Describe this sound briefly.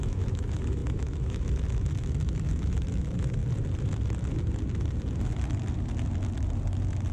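Steady rain falling, heard under a loud, deep rumble of wind buffeting the microphone.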